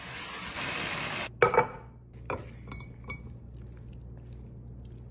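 Breaded pork pieces and julienned vegetables sizzling as they are tossed in a wok; the sizzle cuts off abruptly about one and a half seconds in. Then a few sharp clinks of a serving spoon against the wok and a plate as the stir-fry is dished up.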